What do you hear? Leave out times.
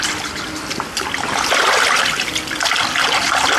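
Shallow stream water splashing and trickling in irregular surges as a rack of raw pork ribs is swished and rinsed by hand in it.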